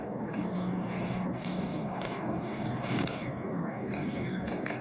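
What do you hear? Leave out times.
Paper greeting card handled and its pages turned: scattered paper rustling and small taps.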